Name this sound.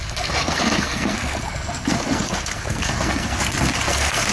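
fish splashing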